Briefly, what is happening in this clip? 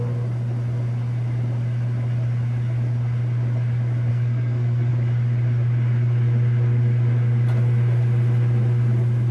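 KitchenAid Superba direct-drive top-load washer starting its spin: the motor switches on suddenly and runs with a steady low hum as the fully loaded basket spins up.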